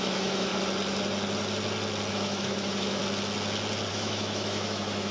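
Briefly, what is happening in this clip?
Rotochopper MC266 grinder running steadily while processing slash, a deep, even engine hum that holds one pitch and level throughout.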